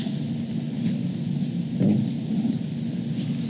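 Low, steady rumble of background noise in a large meeting hall, with a few faint, brief sounds standing out.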